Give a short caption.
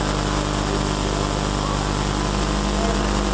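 Steady electrical hum with an even hiss underneath.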